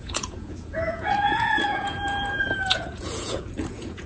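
A rooster crowing once, one call of about two seconds that rises at the start and then holds its pitch. Small mouth clicks of chewing run through it.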